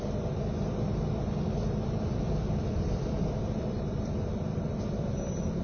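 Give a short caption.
Inside a moving East Yorkshire single-route bus: a steady engine drone and road rumble, with faint whines sliding up and down in pitch and a couple of small clicks.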